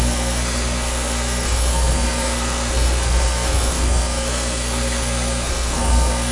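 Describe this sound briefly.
Steady electrical mains hum with a constant hiss, carrying several fixed tones.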